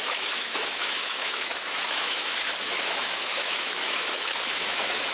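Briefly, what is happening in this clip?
Tiles crunching and cracking under the feet of many people walking over them: a dense, continuous crackle of small sharp snaps, as the tiles are crushed to fragments and powder.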